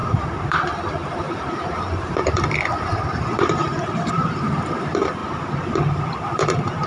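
Close-up crunching as a dry white chalky lump is bitten and chewed: several sharp, crisp crunches about a second apart, the loudest about half a second in, near the middle and near the end.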